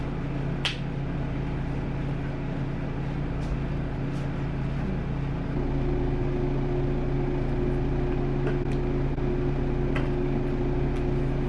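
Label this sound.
machine hum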